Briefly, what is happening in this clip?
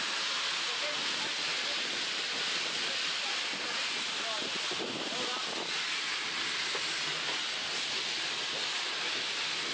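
Steady, loud hiss of a steam locomotive under way, heard from inside its cab.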